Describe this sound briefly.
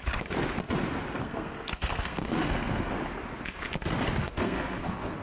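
Aerial fireworks display: shells launching and bursting in quick succession, with loud booming reports and crackle.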